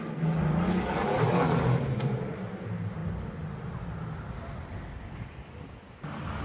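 Mercedes-AMG GT R's twin-turbo V8, tuned to Posaidon RS830+ spec, accelerating hard past on its exhaust. It rises to a loud peak about one and a half seconds in, then fades as the car pulls away.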